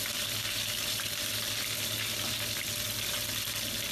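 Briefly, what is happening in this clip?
Curry leaves and green chillies sizzling and crackling in very hot mustard oil in a frying pan, stirred with a wooden spatula.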